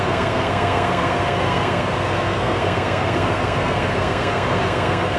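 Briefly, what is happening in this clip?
Steady, loud drone of a ship's engine-room machinery: a dense low rumble with a couple of steady whining tones above it, unchanging throughout.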